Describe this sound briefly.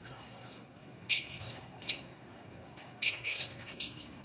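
Caged lovebirds calling.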